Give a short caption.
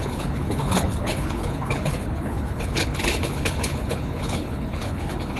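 Steady low background rumble.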